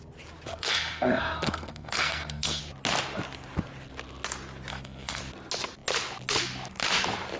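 Dead firewood branches snapping with sharp, solid cracks as they are broken underfoot, about a dozen cracks at irregular intervals. The crisp cracks are a sign of dry wood.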